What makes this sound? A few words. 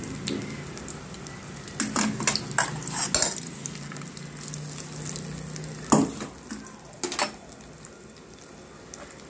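frying oil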